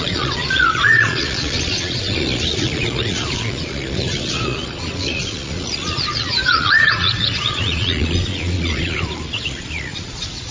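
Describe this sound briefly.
Outdoor bird ambience.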